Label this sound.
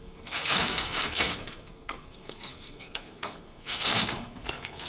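handloom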